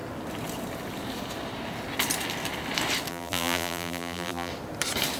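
Steady low wind rumble on the microphone, broken by a few brief scraping knocks around one and a half, two and a half and four and a half seconds in.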